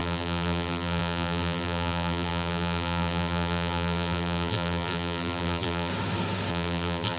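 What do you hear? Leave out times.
A steady low electrical hum, unchanging throughout, with a few faint small clicks scattered through it.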